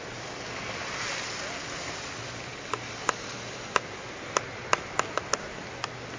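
Steady rushing wind noise across an open ski slope, swelling briefly about half a second in. From about two and a half seconds in come about nine sharp clicks, unevenly spaced.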